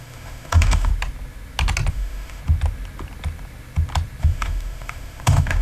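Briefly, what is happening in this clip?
Typing on a computer keyboard, the keys clicking in several short bursts with pauses between them.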